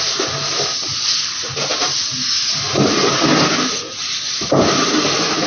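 Plastering trowel scraping across wet cement plaster on a ceiling, a rasping hiss that swells with each back-and-forth stroke, with a sharp knock about four and a half seconds in.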